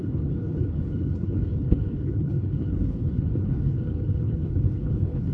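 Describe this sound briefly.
Boeing 737-800 cabin noise in flight, heard from a window seat over the wing: a steady low rumble of airflow and CFM56-7B engines, with a constant hum on top.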